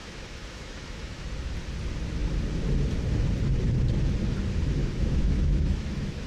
19:21 Berlin Bürknerstr., backyard window - Hinterhof / backyard ambience